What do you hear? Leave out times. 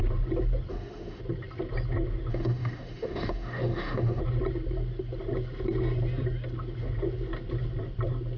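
115 hp outboard motor idling steadily, with water lapping at the hull and two sharp knocks.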